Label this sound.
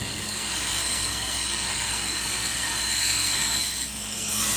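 angle grinder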